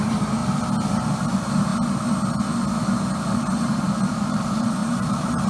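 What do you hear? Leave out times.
Diesel-fired burner of a small mono-tube steam boiler running steadily, turned down low for a first test, with a jet of steam hissing from its brass outlet nozzle.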